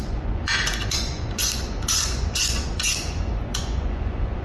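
Ratchet wrench clicking through about eight short strokes, roughly two a second, as a nut on the espresso machine's group is tightened.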